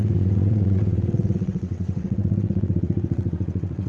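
An engine idling steadily: a low, even drone with a fast regular pulse.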